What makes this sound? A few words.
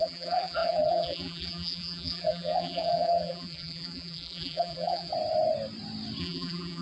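dove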